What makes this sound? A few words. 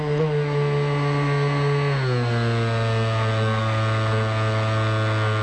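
drone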